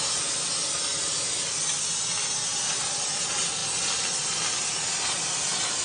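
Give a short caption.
A stone-flaming machine's gas torch burning with a loud, steady hiss as it plays its flame over a stone slab to give it a flamed finish.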